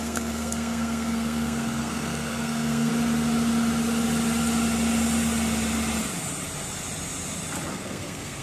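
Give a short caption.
Doosan DX wheeled excavator's diesel engine running steadily while it works.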